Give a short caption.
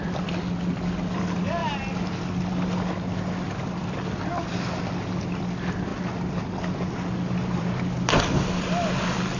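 Steady low hum of an idling boat motor, with faint distant voices.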